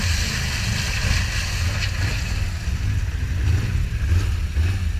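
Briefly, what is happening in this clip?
Off-road quad bike engines running and revving as the machines climb a muddy bank, over a steady low rumble.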